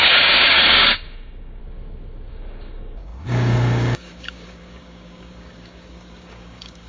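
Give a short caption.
Key-duplicating machine's deburring wheel brushing a freshly cut brass key.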